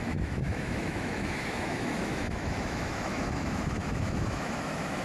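Sea waves washing up against the shore in a steady wash, with wind buffeting the microphone in a few low thumps.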